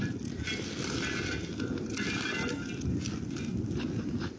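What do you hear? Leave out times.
A wood fire crackling and burning under an iron saj griddle set on stones, with scattered clicks and scrapes as the griddle is put down and rubbed by hand.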